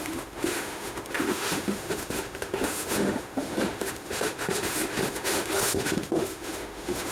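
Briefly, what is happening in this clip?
A cardboard box being opened by hand and a styrofoam packing block inside handled and lifted: irregular scraping, rubbing and light knocks of cardboard and foam.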